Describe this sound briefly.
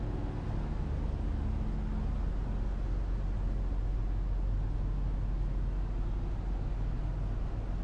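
City street traffic.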